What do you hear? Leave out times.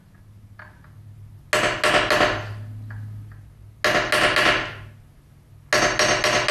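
Small metal hammer striking a steel punch to drive the pin out of a control lever on a 1950 LeBlond lathe headstock. The blows come in four bursts of two to four quick strikes, each with a short metallic ring.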